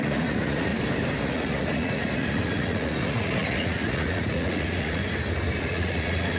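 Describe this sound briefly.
Freight train of covered hopper cars and boxcars rolling past at speed.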